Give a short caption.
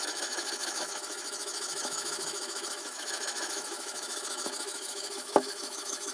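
Sharpening stone on the guide rod of a toohr #2 guided knife sharpener being stroked along a kitchen knife's edge: a steady abrasive rasp of stone on steel.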